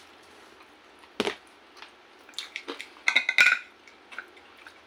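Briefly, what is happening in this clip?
Close-up eating sounds of a man eating fried pork and rice by hand: quiet chewing and wet mouth sounds over a faint hiss, with short clusters of louder clicks and smacks now and then.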